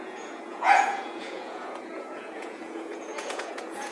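A single short, loud call about a second in, over a steady low background hum.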